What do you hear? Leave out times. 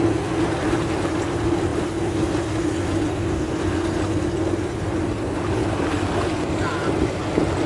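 A boat's engine running steadily at an even pitch, a constant drone.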